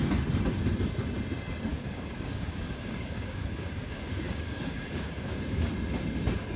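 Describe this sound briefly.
Freight train wagons rolling past: a steady rumble of steel wheels on rail with repeated clicks as the wheelsets cross rail joints.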